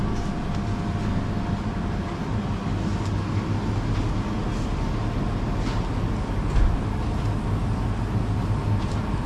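Steady low hum of a supermarket's refrigerated display cases and ventilation, with a few faint clicks and one thump about six and a half seconds in.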